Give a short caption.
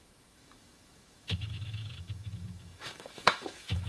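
A paperback manga volume being handled: faint page and cover rustling with a few sharp taps and clicks.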